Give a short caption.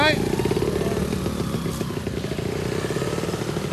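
Small-capacity moped and motorcycle engines, among them a Honda 90 step-through's four-stroke single, running as the bikes ride past one after another.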